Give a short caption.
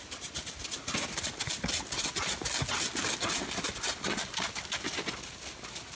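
Hoofbeats of a ridden horse on a snow-covered track.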